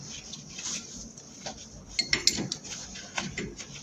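Scattered light metallic clicks and clinks of a 17 mm wrench turning out a chuck-mounting nut on a lathe spindle, with a brief cluster of louder clinks about two seconds in.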